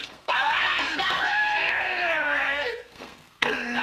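A high-pitched voice crying out without words in two long wails that rise and fall in pitch. The first runs from about half a second in to about three seconds, and the second begins just before the end.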